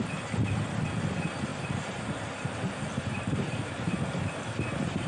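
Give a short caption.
Grass-mat weaving machine running, a steady rapid clatter of its mechanism with light ticks over it.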